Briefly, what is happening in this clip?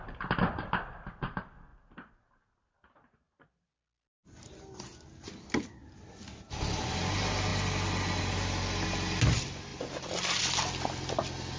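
Car tyre rolling over and crushing small plastic objects: several separate runs of quick cracks and crunches, with short silent gaps between them.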